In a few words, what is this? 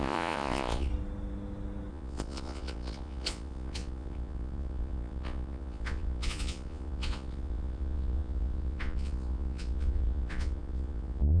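clicks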